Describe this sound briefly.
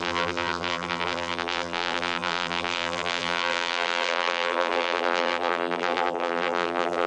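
Jet noise from a Red Arrows BAE Hawk T1 flying a solo display pass overhead, a steady rushing sound that holds at an even level throughout.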